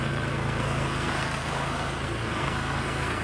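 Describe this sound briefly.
Kubota B2261 compact tractor's three-cylinder diesel engine running steadily as the tractor drives about.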